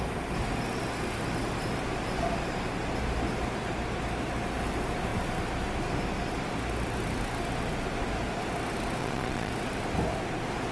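Seoul Subway Line 7 train running at speed through a tunnel, heard from inside the car: a steady rolling rumble of wheels and car body with a thin steady tone above it.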